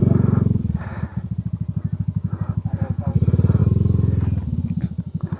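Motorcycle engine running at low speed, its exhaust pulses rapid and even, swelling slightly near the start and again about three and a half seconds in.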